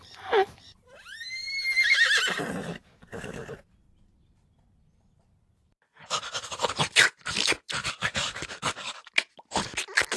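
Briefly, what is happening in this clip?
A run of different animal calls.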